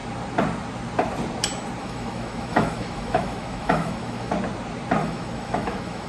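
A regular series of light mechanical clicks, a little under two a second, with one sharper, higher tick about one and a half seconds in.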